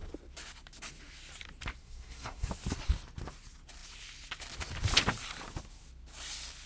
This is a mix of 3 different people turning book pages, like say in a library.
multiple, page, pages, turning